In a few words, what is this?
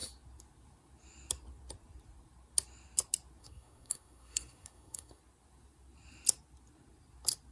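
lock pick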